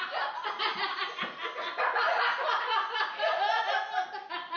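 A woman and three girls laughing together.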